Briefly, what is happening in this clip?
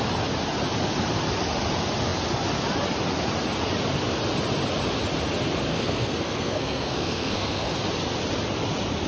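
Mountain river rushing over a rocky bed: a steady, even rush of water.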